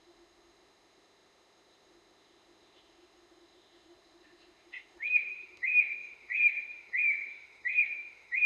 Lithuania, from the abandoned railway
biking on the abandoned railway, in the forest